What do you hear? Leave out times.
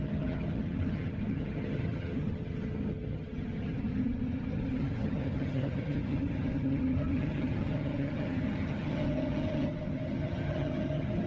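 EN71 electric multiple unit heard from inside the carriage, running and gathering speed: a whine that rises steadily in pitch throughout, over a constant low rumble of the wheels on the track.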